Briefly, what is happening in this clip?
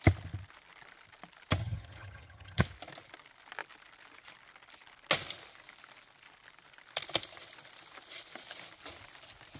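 A series of sharp cracks and knocks at irregular intervals, about a dozen, something hard being snapped or struck.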